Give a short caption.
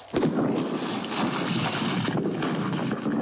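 Rockfall on a mountainside.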